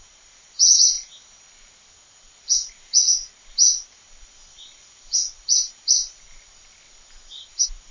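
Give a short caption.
Bird chirping.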